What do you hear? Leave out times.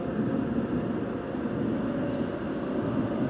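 Daegu Metro Line 2 electric train pulling out of a station and accelerating into the tunnel, heard from inside the car.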